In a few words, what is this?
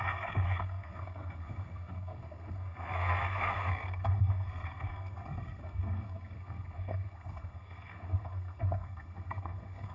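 sailboat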